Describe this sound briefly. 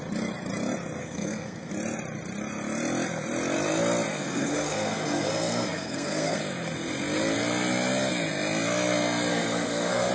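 Engine of a 1984 three-wheeler ATV revving up and down repeatedly as it churns through a mud pit, its pitch rising and falling several times.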